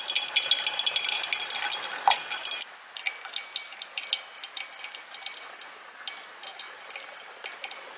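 Hot water poured from a kettle into a drip-bag coffee filter over a metal cup, stopping abruptly about two and a half seconds in. After that, coffee drips faintly and irregularly through the filter into the cup.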